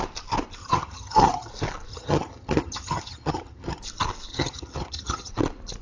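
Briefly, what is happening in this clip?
Clear ice cubes being bitten and chewed: a dense, unbroken series of sharp crunches and cracks.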